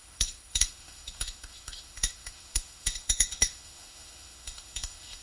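Metal spoon scraping and tapping chopped onion and garlic out of a ceramic bowl into a frying pan: an irregular run of light clicks and clinks, over a faint sizzle of the onion in hot oil.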